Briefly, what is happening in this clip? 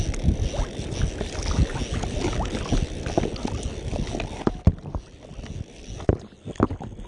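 Water sloshing and splashing around a camera carried at the waterline by a wading angler, with the camera dipping in and out of the surface.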